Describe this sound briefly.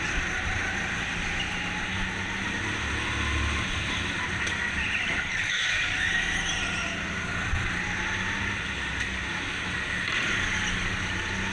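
Go-kart motor heard close up from onboard, its pitch rising and falling again and again as the kart accelerates and slows through the corners, with a few sharp knocks along the way.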